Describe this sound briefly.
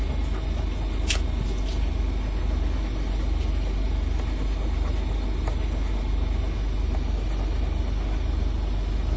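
A coin scraping the coating off a scratch-off lottery ticket, over a steady low rumble.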